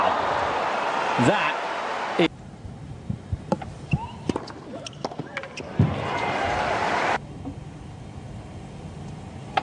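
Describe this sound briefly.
Tennis match sound: crowd applause between points, and in between the sharp pock of racquet strikes and ball bounces on a hard court, with players' short grunts and shrieks on their shots.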